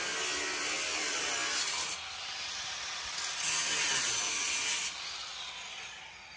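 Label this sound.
angle grinder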